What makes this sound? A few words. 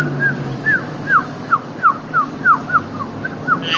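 myna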